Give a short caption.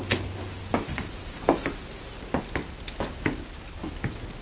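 Footsteps on wooden floorboards.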